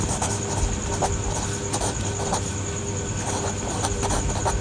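Pen writing by hand on paper: faint, irregular scratching strokes as words are written, over a faint steady hum.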